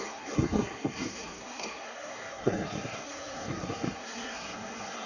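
Several radio-controlled racing boat engines run at high revs across the water, their steady whine sliding slowly in pitch as the boats pass and turn. A few low thumps on the microphone are the loudest moments.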